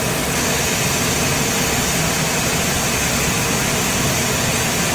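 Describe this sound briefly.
Steady mechanical hum and hiss with a couple of faint constant tones over it, not changing in level.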